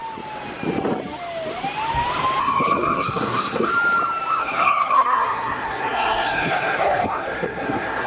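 Wailing siren of a private vehicle passing on a wet highway, heard from inside a moving car: a slow rise and fall in pitch, about six seconds from peak to peak, with a second, steady siren tone joining about halfway through. Road noise from the wet highway runs underneath.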